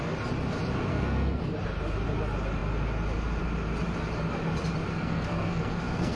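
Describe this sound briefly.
City bus riding along, heard from inside the cabin: steady engine rumble and road noise.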